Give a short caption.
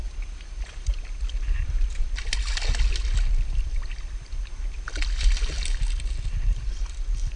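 Steady wind rumble on the microphone, with water sloshing and splashing at the rocks.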